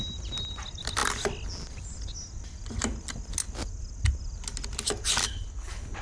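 A handful of short, sharp metallic clicks and knocks spread over a few seconds as a freshly assembled AR-style rifle, a Colt 901 lower fitted with an LE6940 upper, is picked up and handled.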